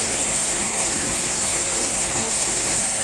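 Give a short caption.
Steady rushing of water, even and unbroken, with a constant high-pitched hiss on top.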